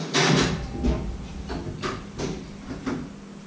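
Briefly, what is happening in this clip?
Rummaging in a low kitchen cupboard: cupboard doors and cookware knocking and clattering.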